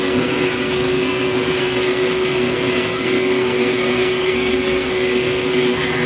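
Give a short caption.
Case IH 1620 Axial-Flow combine running while harvesting corn, its corn header taking in the rows: a loud, steady machine drone with a constant-pitch hum under it.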